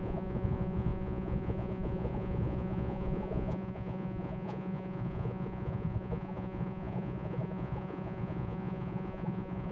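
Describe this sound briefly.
In-cabin sound of cars accelerating hard from 100 toward 180 km/h.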